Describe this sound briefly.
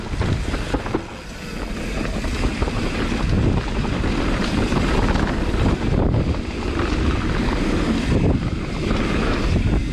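Mountain bike riding fast down a dirt trail: a loud, steady rush of wind on the microphone mixed with the tyres and the bike rattling over the ground.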